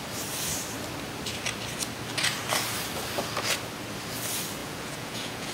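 Pages of a large hardcover photo book being turned and smoothed by hand: soft paper swishes and rustles, several of them spread through, with a few light taps.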